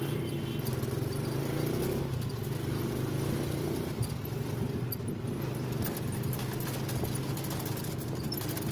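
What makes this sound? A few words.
motorcycle engine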